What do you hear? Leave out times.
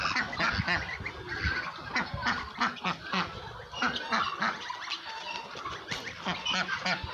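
Farmyard fowl calling.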